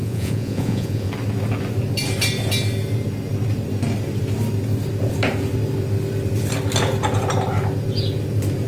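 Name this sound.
hum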